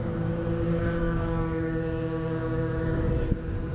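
A 50cc two-stroke scooter engine held at wide open throttle on a long run, its note holding a steady pitch, with wind rushing over the microphone.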